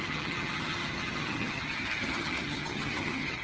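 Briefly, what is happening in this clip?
48-cylinder motorcycle engine, built as six inline-eights of 4.2 litres in all, running steadily while the bike is ridden slowly.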